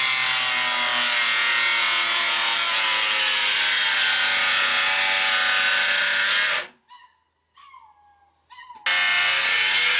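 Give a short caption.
Corded circular saw cutting plywood.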